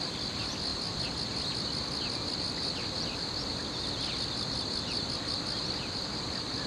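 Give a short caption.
A chorus of crickets and other insects trilling steadily at a high pitch.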